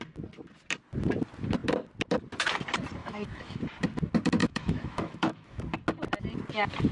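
Indistinct talk mixed with frequent sharp clicks and rustles close to the microphone as a string of plastic fairy lights is handled and hung on a post.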